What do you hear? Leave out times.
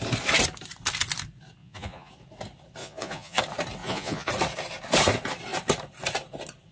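A sealed trading-card box being torn open, its plastic wrap and cardboard crinkling and tearing, with foil card packs rustling as they are taken out and set down. It comes in irregular crackly bursts with short pauses.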